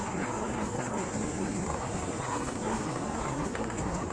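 Passenger train running along the track, a steady rumble of wheels on rails, with wind rushing over the microphone.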